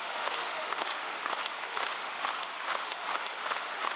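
Large stadium crowd clapping, with claps landing together in a steady rhythm about twice a second over a dense clapping din: the rhythmic handclap a crowd gives a jumper before her attempt.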